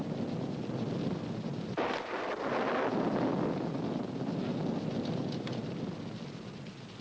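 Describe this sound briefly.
Thunder.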